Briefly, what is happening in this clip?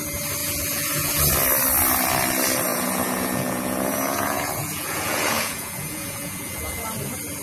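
Radio-controlled KDS Agile 5.5 helicopter in flight, its rotor and drivetrain giving a steady whine.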